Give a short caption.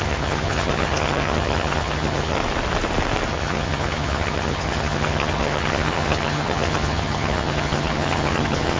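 Steady rain: an even hiss of falling rain with many small, crisp drop ticks scattered through it.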